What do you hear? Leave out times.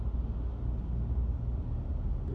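Steady low rumble of a moving passenger train heard from inside the car: wheels running on the rails.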